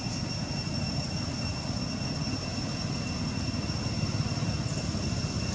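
Steady outdoor background noise: a constant low rumble with a thin, unchanging high-pitched whine above it.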